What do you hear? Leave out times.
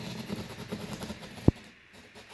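A utility knife blade drawn along a straight edge, slicing through corrugated cardboard in one long continuous cut.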